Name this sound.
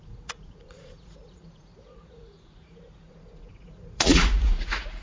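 rifle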